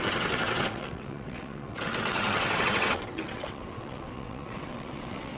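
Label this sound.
sewing machine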